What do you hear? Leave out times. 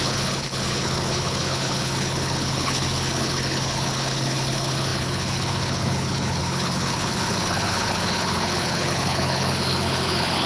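The fishing boat's engine running with a steady low hum.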